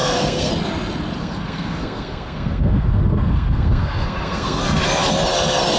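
Arrma Mojave RC truck's brushless electric motor whining as it drives across grass on soccer-cleat wheels, the pitch wavering with the throttle near the start and again past the middle. A low rumble comes in about halfway through.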